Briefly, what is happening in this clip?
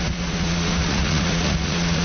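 Motorboat engine running steadily under load while towing an inflatable tube, with rushing wind and water noise from the boat's speed.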